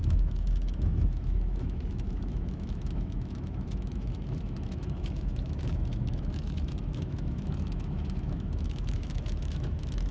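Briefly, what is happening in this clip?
Hailstones drumming on the roof and windshield of a moving car, heard from inside the cabin as dense fast ticking over the low rumble of the car on the road.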